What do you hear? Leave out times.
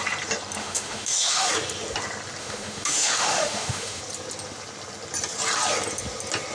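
A metal spatula scraping and stirring cabbage, potatoes and fish head in a kadhai (wok) in repeated strokes over a sizzle.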